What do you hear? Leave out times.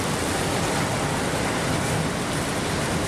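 Classic cars cruising slowly along a wet wooden boardwalk: engine rumble over the hiss of tyres on wet boards and rain.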